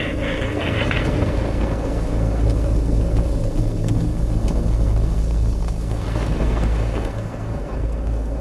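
Heavy rain falling steadily, with a deep, steady rumble underneath.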